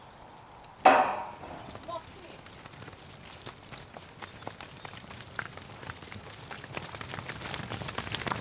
Saint John's Castlerigg and Wythburn, Cumbria, UK - Herdwicks galloping
This is the sound of Pam Hall's Herdwick flock galloping through an open gate. The Herdwick is a hardy breed of sheep with sturdy legs and a strong, characterful fleece. Herdwicks are great jumpers and are difficult to secure within a field; they are the very colour of the stones and rocks and becks and grey skies that comprise the Cumbrian landscape. Herdwicks also have an incredible feeling for their home. Raised often on common lands, they are described by farmers as being "hefted" to their hill. What this means is that they never forget the place where they grew up as a lamb, and as an adult sheep, they have a powerful instinct to return there. In interviewing Cumbrian farmers, I heard many stories of Herdwick sheep that died in the process of trying to return home. There is something very strong and determined about this breed of Lakeland sheep, and I fancy you can hear it in the thundering sound of their hooves as they move in a herd through an open gate, together.